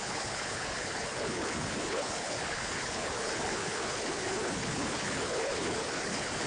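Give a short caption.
Loud steady rush of a 90mm electric ducted fan and airflow over a Freewing T-45 Goshawk model jet in flight, picked up by a camera on its fuselage. A lower tone in the noise sags and rises several times.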